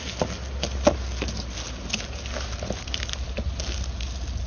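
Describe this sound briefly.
Chevrolet Silverado pickup truck's engine running as a steady low rumble close by, with irregular crackling and snapping of dry corn stubble.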